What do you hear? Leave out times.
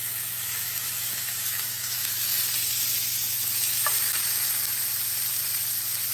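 Lamb shoulder blade chop searing in a hot cast iron skillet greased with tallow.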